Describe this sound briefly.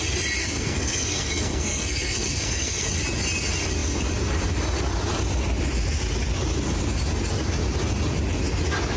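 Freight train's open-top hopper cars rolling past close by: a steady rumble and rattle of steel wheels on the rails, with a few spells of higher-pitched wheel noise.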